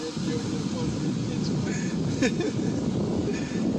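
Steady rumbling noise of sea wind buffeting the microphone, with surf breaking against the rocky shore.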